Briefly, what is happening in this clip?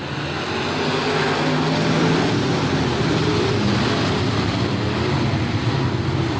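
A field of dirt late model race cars running their engines hard as the pack races around the dirt oval.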